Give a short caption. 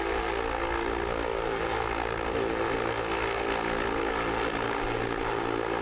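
Steady whirring of spinning propellers, like a multirotor drone's, held at an even pitch with no change.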